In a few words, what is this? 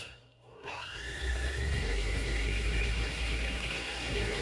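hand mixer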